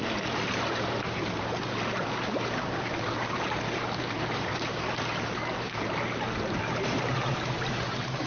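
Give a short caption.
Lake water lapping and trickling at the edge of a swan's stick nest, a steady wash dotted with small ticks and faint short high sounds, over a low hum.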